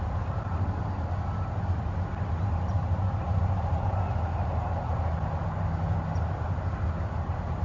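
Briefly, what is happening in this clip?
Steady outdoor background noise: a constant low rumble with a few faint, short high chirps scattered through it.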